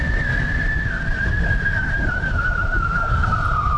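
Wind rushing and buffeting over a riding motorcycle's helmet-mounted microphone at speed, with a steady high whistle that wavers and slowly slides a little lower.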